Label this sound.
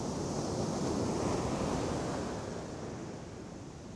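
surf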